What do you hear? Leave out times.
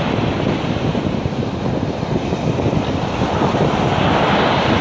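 Black Sea surf breaking on a sandy beach.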